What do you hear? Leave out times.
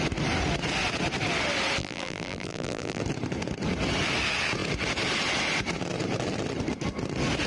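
Fireworks crackling and banging without a break, many small reports overlapping, with the voices of a large crowd throughout.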